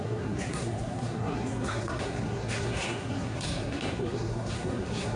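Close-miked wet eating sounds: chewing and lip-smacking, with irregular squelchy clicks, from people eating soft puris soaked in curry with their hands.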